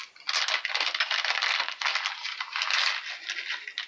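Clear plastic zip bag crinkling and crackling as hands tug and work at it to get it open, with the small metal gears inside clinking lightly. The crackling starts about half a second in and eases off near the end.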